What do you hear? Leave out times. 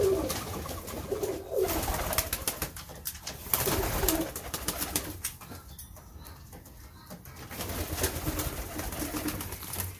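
Domestic pigeons cooing over and over in low, rolling calls, with bursts of wing flapping as birds take off and land on the perches.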